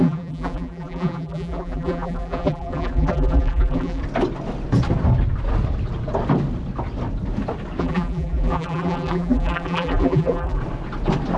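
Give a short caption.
Wind buffeting the microphone on a small aluminium boat, with choppy water splashing and scattered knocks as a crab pot is set over the side.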